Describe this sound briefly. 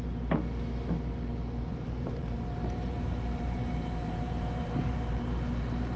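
A steady mechanical hum with several held tones over a low rumble.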